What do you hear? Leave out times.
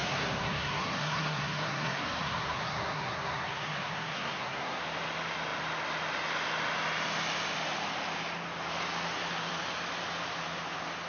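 Cars and a pickup truck driving through floodwater standing on a street, their tyres throwing up spray with a rushing splash, over the hum of their engines. Several passes swell and fade one after another.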